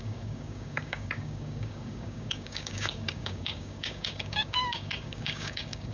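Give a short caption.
A cat on a mesh garden lounger.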